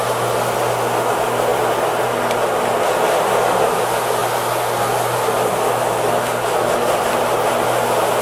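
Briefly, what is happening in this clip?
Cimex Cyclone R48 triple-brush rotary carpet machine running steadily, its motor humming under the even scrubbing noise of its brushes turning on the carpet.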